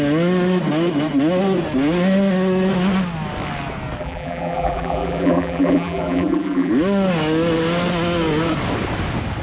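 125cc two-stroke motocross bike engine being ridden hard, its pitch rising and falling repeatedly with throttle and gear changes. It eases to a lower, quieter note around the middle, then revs sharply back up about six and a half seconds in.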